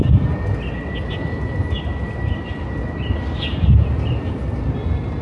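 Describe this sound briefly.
Small birds chirping in short scattered calls over a steady background of street noise.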